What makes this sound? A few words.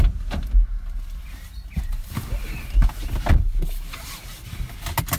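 car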